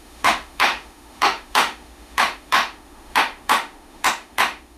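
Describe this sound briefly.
Red mallet tapping a handheld chiropractic adjusting tool pressed against the lower back at the bottom of the pelvis. Sharp double taps.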